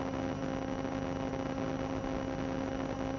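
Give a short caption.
A steady, unchanging mechanical hum with a constant low tone and its overtones over a noisy rush.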